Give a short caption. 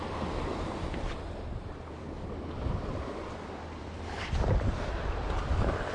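Surf washing up on the beach with wind buffeting the microphone.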